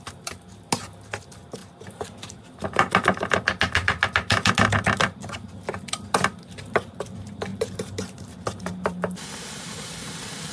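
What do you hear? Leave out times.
Wooden spatula stirring chunks of eggplant in tomato sauce in a non-stick frying pan.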